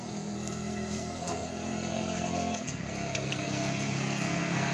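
Motorcycle engine running steadily, with a few light metallic ticks around the middle.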